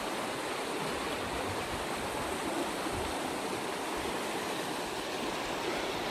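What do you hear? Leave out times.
Fast river water rushing and churning over rapids around the stumps of old bridge piles: a steady, even rush of white water.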